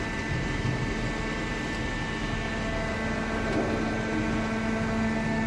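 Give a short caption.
Cardboard baler running.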